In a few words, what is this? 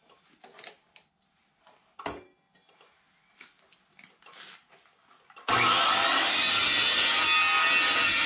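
chop saw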